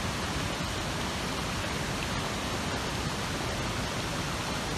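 Spring-fed mountain stream running over a shallow gravel bed: a steady, even rush of water.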